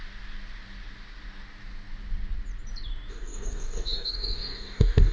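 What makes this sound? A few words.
bird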